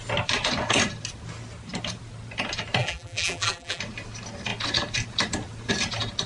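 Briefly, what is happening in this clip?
Irregular small clicks and light metal knocks from hand-assembling the lift-assist arm on a Minn Kota Ultrex trolling motor mount. A few knocks are louder.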